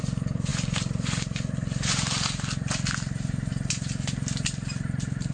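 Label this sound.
pruning shears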